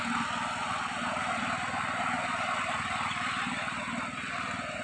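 Small engine of a portable cement mixer running steadily, a fast even beat with a hiss over it.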